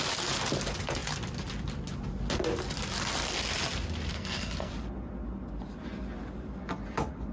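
Clear plastic bag crinkling and rustling as a desk mat is pulled out of it, with a sharper snap about two and a half seconds in. The rustling dies away after about four seconds, and one light tap follows near the end.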